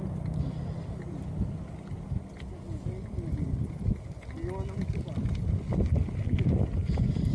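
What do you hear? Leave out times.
Wind rumbling on the microphone and bicycle tyres running over a rough dirt track while riding.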